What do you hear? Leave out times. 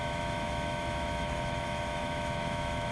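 Steady electrical hum with several fixed whining tones.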